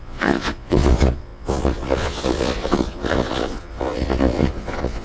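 Unpacking noises from a cardboard box: hard plastic parts knocking and clicking as they are handled, with a sharp knock just over half a second in, then rustling of the box and packing mixed with small knocks as the pressure washer and its cord are shifted.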